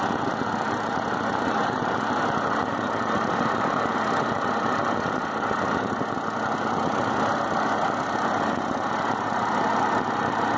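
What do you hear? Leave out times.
Rail-welding preheating equipment for an SKV short-preheat thermit weld running with a steady, unbroken drone.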